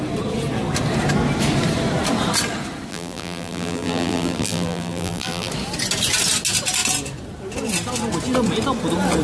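Shanghai Metro ticket vending machine working through a cash payment: a few separate clicks, then a quick run of metallic clinks from the machine about five and a half to six and a half seconds in, as it dispenses into its tray.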